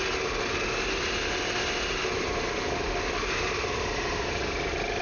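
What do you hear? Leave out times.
Motorcycle engine running steadily as the bike is ridden, a continuous drone whose pitch shifts a little.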